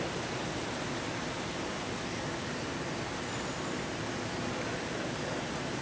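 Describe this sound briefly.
A steady, even rushing noise that does not change.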